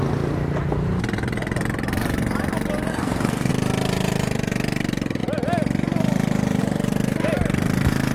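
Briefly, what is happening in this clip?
Surf washing up on a sandy beach.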